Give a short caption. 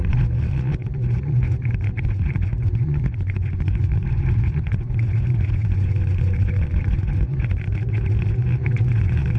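Snowmobile engine running close to the hood-mounted camera as the sled moves off at low speed: a steady low drone with slight swells of throttle.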